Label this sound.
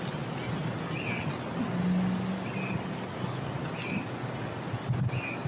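bird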